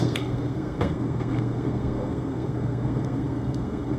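Mouth sounds of someone tasting a spoonful of ice cream: a few sharp lip-smacking clicks in the first second, then only a steady low hum underneath.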